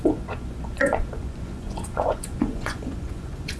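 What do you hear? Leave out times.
Close-miked eating of soft sponge cake and cream: wet chewing, lip smacks and swallows, with many scattered sharp clicks.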